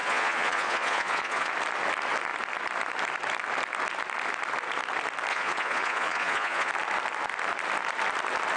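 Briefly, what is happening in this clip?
Audience applauding, a long, steady ovation in a concert hall.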